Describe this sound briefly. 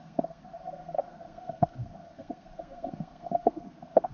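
Underwater sound picked up by a submerged camera, muffled and dull: irregular low thumps and scattered faint clicks and ticks.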